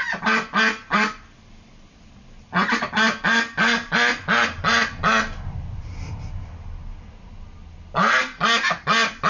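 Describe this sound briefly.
White domestic duck quacking loudly in four rapid runs of short, harsh quacks, from about three to ten calls in a row.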